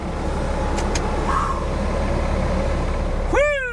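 Volvo semi truck's diesel engine idling with a steady loud rumble and hiss, just brought to life after a cold-weather boost start from a pickup's battery. Two light clicks come about a second in, and a man's "woo!" near the end.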